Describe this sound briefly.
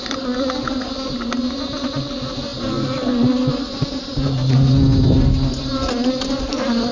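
A cluster of honeybees buzzing steadily inside a hollow tree trunk, a continuous low hum that wavers slightly in pitch.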